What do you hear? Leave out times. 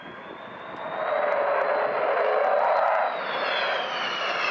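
Avro Vulcan bomber's four Rolls-Royce Olympus turbojets on a low pass.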